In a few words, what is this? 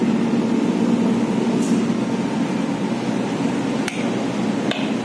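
light switch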